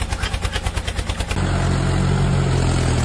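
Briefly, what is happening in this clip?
Small engines of homemade mini farm machines running.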